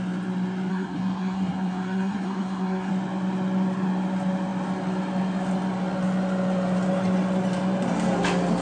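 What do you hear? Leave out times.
Compact track loader's diesel engine running steadily under load while its grapple shoves a pile of brush.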